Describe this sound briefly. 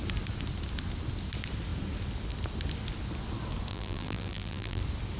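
Wood campfire in a fire stand crackling, with sharp pops coming at irregular moments over a low steady rumble.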